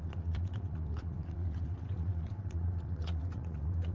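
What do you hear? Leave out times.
Raccoon crunching dry kibble close to the microphone: an irregular run of crisp clicks and crunches over a steady low hum.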